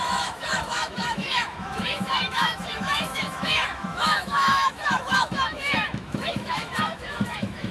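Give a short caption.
Large crowd of protest marchers shouting and chanting, many voices overlapping at once.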